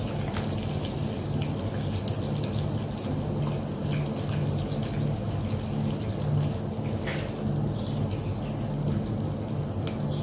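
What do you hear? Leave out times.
Breaded potato-and-cheese croquettes deep-frying in hot oil in a small pot.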